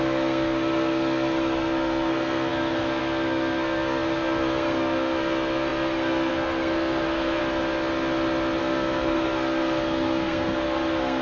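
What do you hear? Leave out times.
Onboard sound of a NASCAR Xfinity Series stock car's V8 engine running at high speed in a drafting pack, a steady unbroken drone whose pitch holds constant, with wind and road noise.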